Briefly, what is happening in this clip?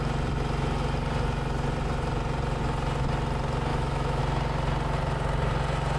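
Kirloskar 15 hp power tiller's single-cylinder diesel engine running steadily under load as its rotary tiller churns through dry soil.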